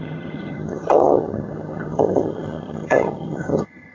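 Three short knocks of plastic gear being handled and set down on a desk, the loudest about a second in, over a steady hiss that cuts off near the end.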